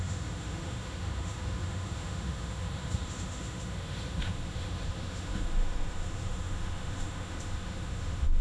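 Steady multi-tone whine of a DJI Mavic 2 Enterprise Dual quadcopter flying, with short high chirps now and then and low rumbles of wind on the microphone about five and a half seconds in and near the end.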